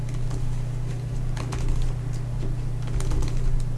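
Plastic corners of a Redi Cube twisty puzzle being turned by hand, giving a run of light, irregular clicks, over a steady low hum.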